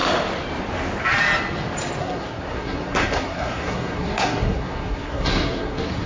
Zuoying District - Batting Cages
Batting Cages, Sony ECM-MS907, Sony Hi-MD MZ-RH1
左營區 (Zuoying), 高雄市 (Kaohsiung City), 中華民國, 25 February, 18:15